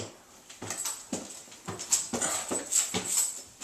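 A dog whimpering and yipping in short repeated cries, about three a second.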